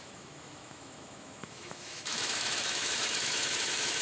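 Two faint clicks, then a little past halfway the Toyota Soluna's 16-valve EFI four-cylinder engine starts suddenly and runs steadily. This is its first start after a broken timing belt was replaced, and it runs.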